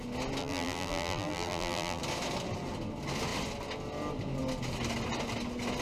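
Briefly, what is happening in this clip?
BMW M3 rally car's engine heard from inside the cabin, revving hard and dropping back again and again as it accelerates, shifts and slows on a gravel stage, with steady tyre and gravel noise underneath.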